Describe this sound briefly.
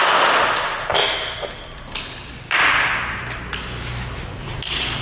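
Hammer nailing carpet gripper (tack strip) down onto a tiled floor.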